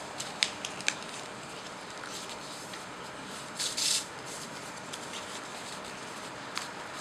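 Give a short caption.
A square sheet of origami paper being folded and creased by hand: scattered crisp crackles and rustles of the paper over a steady background hiss.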